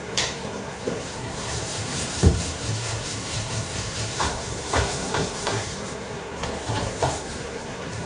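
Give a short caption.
Steel-wool scourer scrubbing a ceramic bathroom sink and around its chrome tap in a steady run of back-and-forth rubbing strokes.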